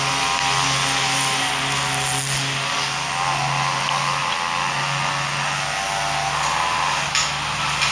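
Stand-up commercial lawn mower, which the uploader takes for a Great Dane, running steadily under its operator: a constant engine drone with a higher whine over it.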